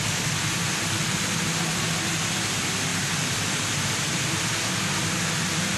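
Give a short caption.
Steady rushing background noise with a low hum underneath, unchanging throughout, like running water.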